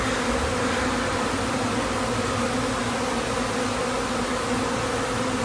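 A swarm of honeybees in flight, many wings buzzing together in a steady drone.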